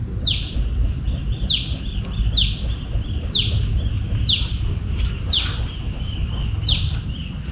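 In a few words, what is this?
bird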